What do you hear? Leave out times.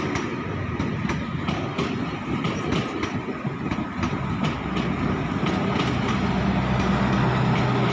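Passenger train coaches rolling past, their wheels clacking over the track with a steady rumble.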